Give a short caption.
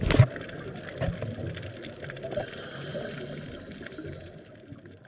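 Heard underwater: the low rush and gurgle of scuba divers' regulator exhaust bubbles.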